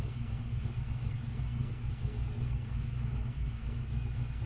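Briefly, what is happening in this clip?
1965 Ford Falcon engine running at a steady idle on its first start-up.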